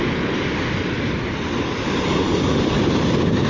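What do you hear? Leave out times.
Atlantic surf breaking and washing up a sandy beach, with wind buffeting the microphone.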